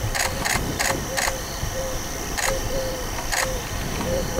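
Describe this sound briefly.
Camera shutters clicking.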